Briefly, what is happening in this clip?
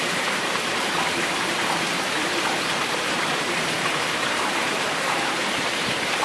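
Steady, even hiss of outdoor background noise, unchanging throughout, with a few faint ticks.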